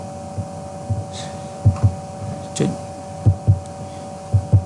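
Computer mouse clicking: several short dull clicks, mostly in quick double-click pairs, over a steady faint hum.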